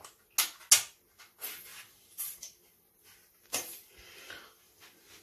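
Plastic squeeze bottle with a nozzle pressing tile grout into a joint: a series of short, irregular clicks and scrapes as the bottle is squeezed and the nozzle works along the tile edge, the loudest about half a second in.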